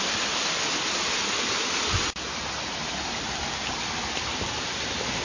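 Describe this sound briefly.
A small woodland waterfall rushing steadily over layered rock ledges into a pool.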